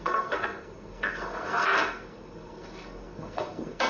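Food dishes clinking and knocking as they are handled and set down: a few separate clatters, the loudest about two seconds in and another near the end.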